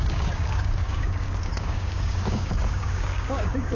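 Steady low wind rumble on the microphone, with faint voices murmuring in the second half.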